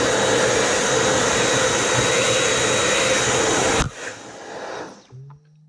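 Dyson V10 cordless stick vacuum running at full power, then cutting out abruptly about four seconds in as its battery runs flat. A fainter sound and a low steady hum trail on after it stops.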